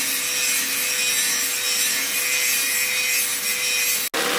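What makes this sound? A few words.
jigsaw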